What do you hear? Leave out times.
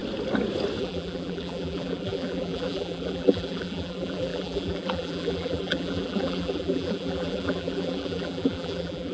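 Water running steadily, with scattered sharp pops.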